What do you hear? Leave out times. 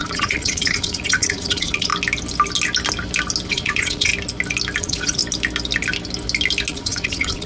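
Water in a turtle tank trickling and dripping continuously, a dense patter of small quick drops, over a steady low hum.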